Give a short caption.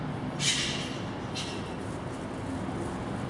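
Steady low background rumble.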